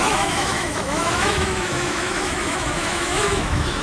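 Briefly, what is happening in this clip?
Whine of a DJI Mavic Mini quadcopter's propellers in flight, a steady buzzing tone whose pitch drifts up and down as the drone manoeuvres.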